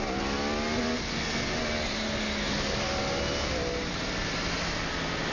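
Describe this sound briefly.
2018 Yamaha R1's crossplane inline-four with an Austin Racing GP1R slip-on exhaust, revving and accelerating hard.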